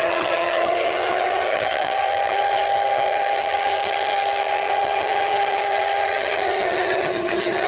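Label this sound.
steam whistle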